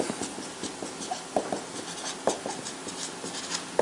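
Felt-tip marker writing letters on a whiteboard: faint, short scratching strokes with a few sharper taps as the pen tip meets the board.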